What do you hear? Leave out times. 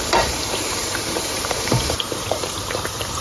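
Sweet semolina-and-flour tikiyan deep-frying in ghee and oil in a steel karahi over medium-to-low heat: a steady bubbling sizzle dotted with small pops.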